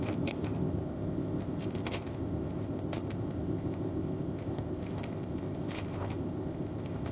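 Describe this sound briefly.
Two cats eating dry kibble and wet food from plastic dishes: irregular crunching and chewing clicks over a steady low hum.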